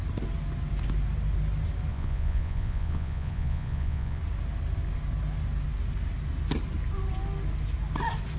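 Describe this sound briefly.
Steady low rumble, like wind on the microphone or distant traffic, with a handful of sharp, separate knocks of a tennis ball on a clay court.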